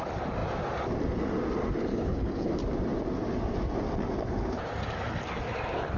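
Skateboard wheels rolling on smooth concrete, a loud steady rumble; from about a half to four and a half seconds in it turns duller, with less hiss.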